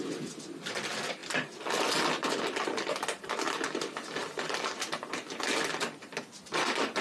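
Paper tissue rustling and crinkling as it is pulled out and handled, with a sharper crackle about six and a half seconds in.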